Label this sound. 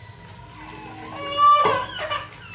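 cat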